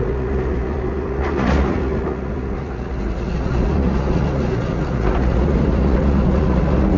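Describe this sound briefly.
JCB 3DX backhoe loader's diesel engine running hard and rising and falling in speed while the loader works.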